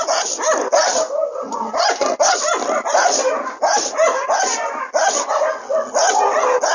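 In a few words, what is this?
dog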